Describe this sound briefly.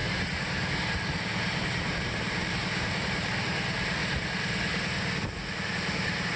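An engine running steadily, loud and unchanging.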